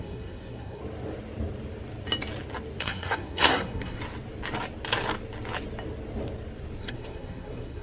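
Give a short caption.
Table knife spreading hazelnut cream on slices of toast: an irregular run of short scrapes and clicks of the blade on the bread and the plate.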